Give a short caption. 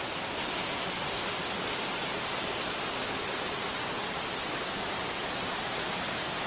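Waterfall: a steady, even rush of water falling onto rocks, with no let-up.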